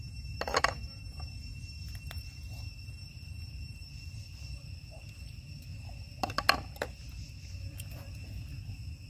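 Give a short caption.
Steady high drone of forest insects, two even tones running throughout over a low rumble.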